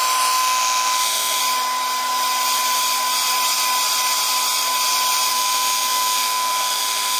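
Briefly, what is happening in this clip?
Handheld hair dryer running steadily on wet hair: a high motor whine and a lower hum over the rush of blown air.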